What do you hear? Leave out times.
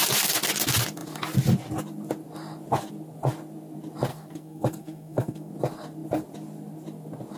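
A plastic hot dog package crinkling as it is torn open.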